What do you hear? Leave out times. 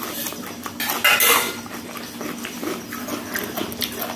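Spoons clinking and scraping on stainless steel plates during a meal.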